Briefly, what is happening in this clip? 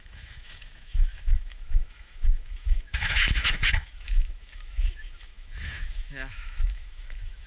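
Running footsteps thudding on a dirt trail.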